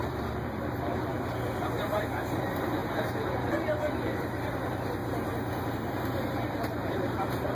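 Crown Supercoach Series 2 school bus idling steadily while stopped, heard from inside the bus, with faint voices over the hum.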